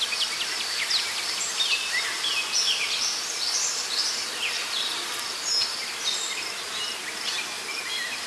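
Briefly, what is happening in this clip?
A graphite pencil scratching on paper in short shading strokes, in several bursts, over a steady high-pitched pulsing trill.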